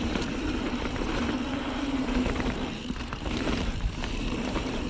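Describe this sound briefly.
Mountain bike rolling fast down a packed-dirt trail: wind buffeting the microphone over tyre noise, with a steady low hum.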